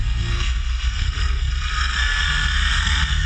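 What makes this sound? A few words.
zipline trolley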